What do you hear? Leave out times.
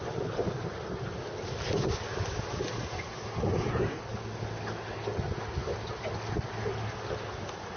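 Wind buffeting the microphone over open, choppy water.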